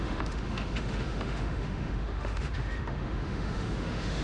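Steady, loud rumbling noise with a few faint clicks and a brief high chirp about halfway through.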